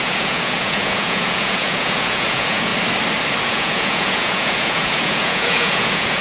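A steady, even hiss, with a few faint light crinkles as the plastic wrapper is picked off a lollipop.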